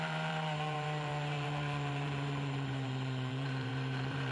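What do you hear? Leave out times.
A mini moto's small single-cylinder engine running hard at racing speed, heard from on the bike. Its pitch climbs and falls with the throttle.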